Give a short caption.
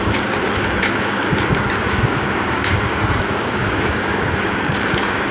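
Metal paper clips and a cardboard box being handled, giving scattered light clicks and clinks.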